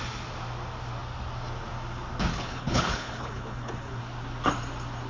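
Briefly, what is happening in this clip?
Steady low machinery hum with a series of separate knocks and clunks as tobacco bales are handled at a wooden bale press.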